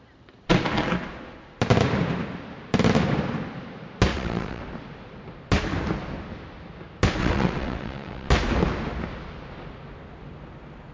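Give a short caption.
Aerial firework shells bursting.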